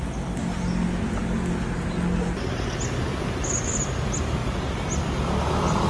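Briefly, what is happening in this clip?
Outdoor street ambience: a steady low rumble of road traffic.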